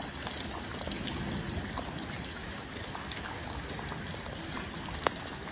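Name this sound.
river water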